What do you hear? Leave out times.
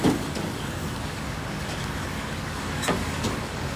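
Roadside traffic: passing trucks and motorbikes running.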